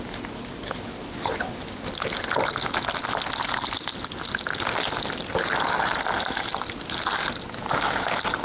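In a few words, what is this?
noodles mixing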